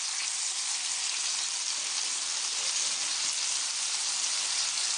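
Cod fillets sizzling in melted butter in an electric skillet, a steady hiss.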